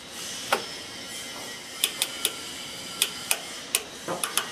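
Rotary control dial on a stainless steel agitator's control panel being turned by hand: about a dozen sharp detent clicks at uneven spacing, coming faster near the end, over a steady background noise.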